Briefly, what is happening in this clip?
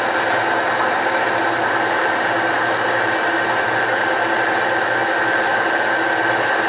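A few light clicks from the mill's handles.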